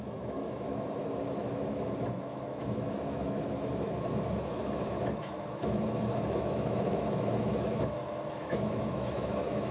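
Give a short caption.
Milling machine running with a countersink cutter cutting into a drilled hole in a steel vice jaw: a steady machine hum, with a high cutting hiss that comes and goes. A few sharp clicks come through.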